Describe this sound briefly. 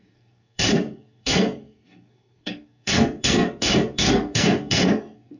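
Ball-peen hammer striking the stem of an engine intake valve used as a driver, tapping a new extension housing bushing into its bore in a Chrysler 46RE transmission's extension housing.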